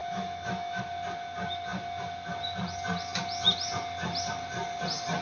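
Steam locomotive of the SL Paleo Express, the JNR class C58, working slowly with steady exhaust chuffs about three a second and a hiss of steam. A steady tone runs underneath, and high chirps join about two and a half seconds in.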